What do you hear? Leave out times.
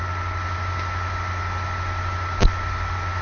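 Sharp taps from hands making contact while signing.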